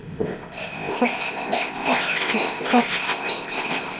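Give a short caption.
Hands and tools working on a bare 1198 motorcycle engine during a timing-belt tension check.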